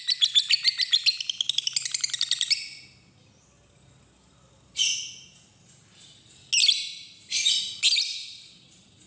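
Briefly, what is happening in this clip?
Fischer's lovebird chattering: a few short, sharp high calls.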